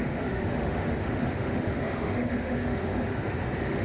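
Rubber-tyred Paris Métro line 4 train running through a tunnel: a loud, steady rolling rumble with a faint steady whine over it.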